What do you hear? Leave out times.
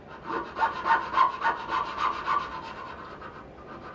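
Hand file stroking across a brass part.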